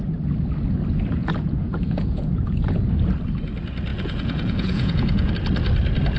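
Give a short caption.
Wind buffeting the microphone over open water.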